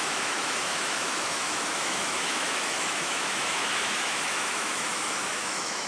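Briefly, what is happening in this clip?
Water rushing over a weir and down rocky stream cascades: a steady, full white-noise rush.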